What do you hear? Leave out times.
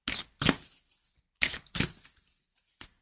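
Deck of oracle cards being shuffled by hand: about seven short bursts of shuffling, several in quick pairs, with quiet gaps between.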